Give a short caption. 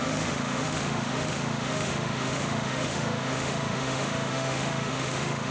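Small gasoline-engine transfer pump running at a steady speed, pumping maple sap through a hose from one tank into another.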